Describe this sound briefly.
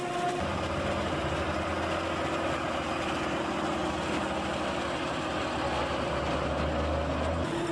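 Claas Jaguar 950 forage harvester running steadily under load while chopping maize, a constant engine-and-machinery hum. The sound changes abruptly several times.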